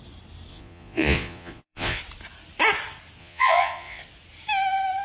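Small dog barking about four times, short and sharp, then giving a longer, steady-pitched whine near the end.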